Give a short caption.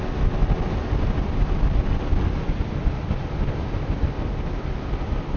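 Hyosung 250cc motorcycle running at highway cruising speed, a steady engine and road rumble with heavy wind buffeting on the bike-mounted camera's microphone. The engine note shifts a little a few times.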